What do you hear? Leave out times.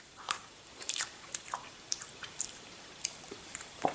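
A person chewing a mouthful of soft tiramisu: faint, irregular wet mouth clicks and smacks.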